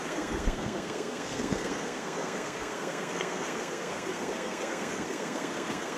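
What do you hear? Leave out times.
Mountain stream running over a shallow rocky riffle: a steady, even rush of water.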